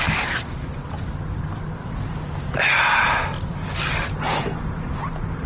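Heavy, hissing breaths of an angler straining against a large fish on the rod, the strongest about two and a half seconds in, over the steady low hum of a boat motor.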